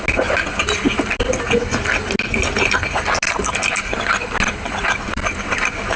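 Wet chewing and lip-smacking of someone eating chicken curry and rice with bare hands, heard as a dense string of short irregular clicks and smacks.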